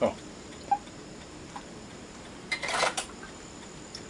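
Brief clatter of kitchen utensils at a sink about three seconds in, after a single small clink about a second in, over quiet kitchen room tone.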